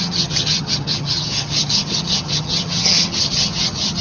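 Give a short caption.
A cloth rubbed quickly back and forth over a car's textured interior door panel, scrubbing off crayon with lemon oil.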